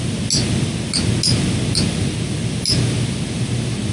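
Computer mouse button clicking: five short, sharp clicks at uneven intervals.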